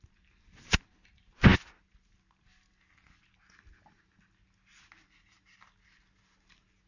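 Puppies eating from metal bowls on a puppy pad: faint clicks, rustles and chewing. Two loud, sharp knocks come about a second in and just under two seconds in.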